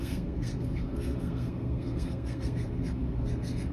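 Dry-erase marker writing on a whiteboard: a faint run of short marker strokes as a word is written out letter by letter.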